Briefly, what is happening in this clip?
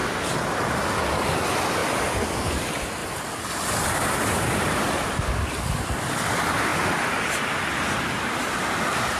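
Ocean surf washing onto a beach, with wind buffeting the microphone.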